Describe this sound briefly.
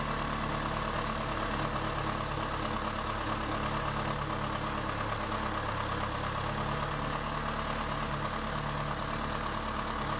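John Deere four-cylinder diesel engine of a Raygo Barco Mill 100 milling machine idling steadily.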